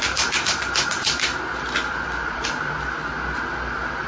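Tarot deck being shuffled by hand, a quick run of card-on-card clicks that stops about one and a half seconds in, followed by one more click later as a card is pulled.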